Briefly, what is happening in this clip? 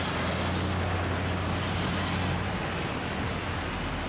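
Boat engines running close by: a steady low drone over the rush of churned water.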